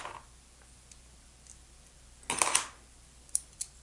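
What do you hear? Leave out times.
Plastic LEGO plates and bricks being handled and snapped together: irregular sharp clicks and short clattery bursts, over a low steady hum.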